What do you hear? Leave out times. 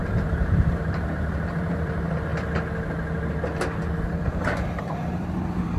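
Tracked excavator's diesel engine running steadily during site clearing, with a few sharp knocks and clanks from the machine's work now and then.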